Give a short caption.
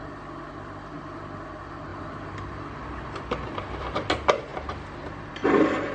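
Kitchen-table sounds over a steady low hum.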